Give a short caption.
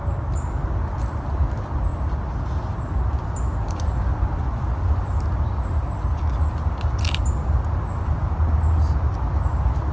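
Outdoor ambience: a steady low rumble of wind on the microphone.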